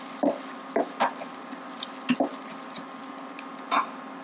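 A slotted spatula knocks and scrapes against a ceramic-coated frying pan as onions are stirred in hot oil. There are about six short, sharp taps at uneven intervals over a faint steady hum.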